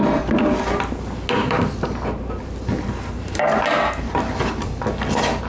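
Knocks and clinks of tools and plastic fittings being handled and set down on a tabletop, with a short ringing clink about three and a half seconds in. A cordless drill is picked up, but its motor does not run.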